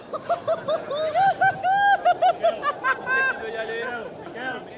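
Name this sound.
laughter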